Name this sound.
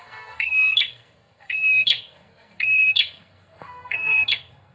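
prinia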